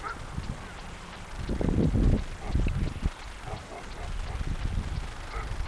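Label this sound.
wind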